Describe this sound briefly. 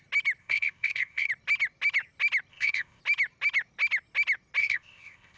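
Grey francolin pair calling.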